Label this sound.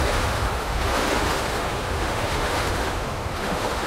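water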